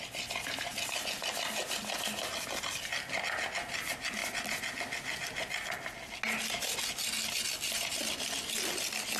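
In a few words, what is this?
clay pot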